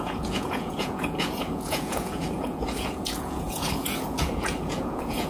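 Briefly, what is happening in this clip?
Close-miked chewing of a mouthful of rice, with frequent irregular wet mouth clicks and smacks. A spoon now and then touches the plate.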